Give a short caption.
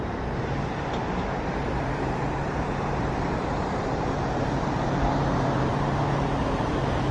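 The twin Pratt & Whitney PT6A-60A turboprops of a Beechcraft King Air 350 at takeoff power, heard from a distance as an even rushing noise.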